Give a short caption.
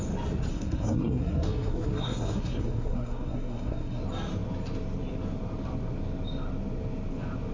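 Inside a Metro-Cammell MLR-train, an electric multiple unit, running at speed. There is a steady rumble of wheels on track under a constant hum.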